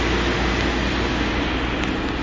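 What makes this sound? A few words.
car engine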